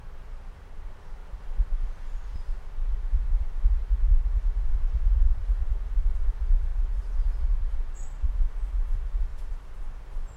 Soundscapes > Nature
Golena San Massimo riverbank loc1
Soudscape on riverbank in Golena San Massimo Recorded with zoom H1
nature-sound, nature-ambience, river